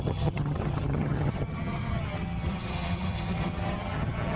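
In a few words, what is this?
drone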